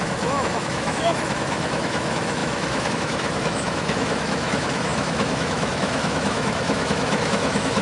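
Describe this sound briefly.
Combine harvester running through standing grain, a steady mechanical clatter that grows gradually louder.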